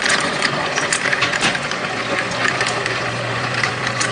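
Small electric motor in a tornado toy's base humming steadily as it spins the water, the hum settling in about halfway through. Sharp plastic clicks and knocks from the toy being handled.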